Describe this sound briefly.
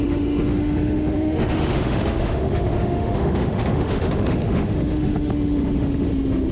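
Kawasaki Ninja 300's parallel-twin engine, breathing through a Leovince exhaust with the baffle removed, running under way. Its pitch rises and falls several times as the revs change. Steady wind rumble buffets the camera microphone underneath.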